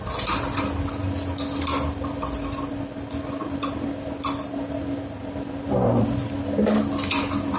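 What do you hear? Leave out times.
About a dozen irregular sharp clicks and light taps from a green-cheeked conure moving about its wire cage.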